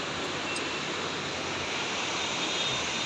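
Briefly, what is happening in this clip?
Fast mountain river rushing through white-water rapids, a steady, even sound of churning water.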